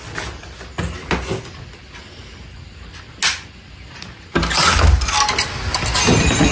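A wooden door's metal lever-handle latch clicks once, then the door is opened and a sudden, louder stretch of knocking and rustling follows.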